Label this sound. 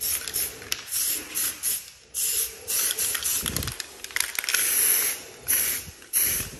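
spray can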